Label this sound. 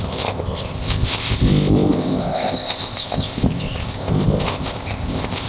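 footsteps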